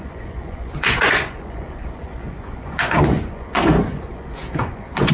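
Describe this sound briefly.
A series of irregular knocks and clatters, about eight in all.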